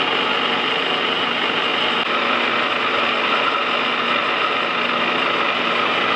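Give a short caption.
Metal lathe running steadily at low speed with its gears driving the carriage under power feed, a single-point tool making a light threading pass on a left-hand modified square-thread feed screw steadied by a follow rest.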